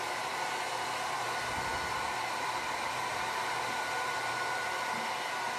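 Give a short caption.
Hair dryer running continuously: an even rush of blown air with a steady high whine from the motor running through it.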